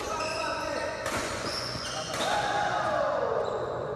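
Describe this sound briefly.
Badminton doubles rally on an indoor court: sharp racket strikes on the shuttlecock and shoes squeaking on the court floor, with short gliding squeaks as players push off.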